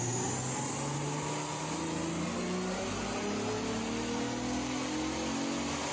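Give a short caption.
Holden VF Commodore's direct-injected V6 with a VCM over-the-radiator cold-air intake, running on its stock tune, accelerating hard on a chassis dyno in a full-throttle pull. Its note rises steadily in pitch as the revs climb, with a deep growl from the intake.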